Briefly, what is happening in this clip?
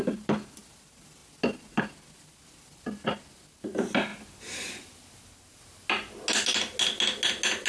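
Glass marbles on a wooden marble run: scattered single knocks and clacks.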